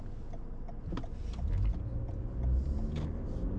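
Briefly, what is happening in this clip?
A car driving.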